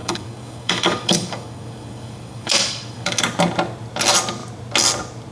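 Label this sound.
cordless drill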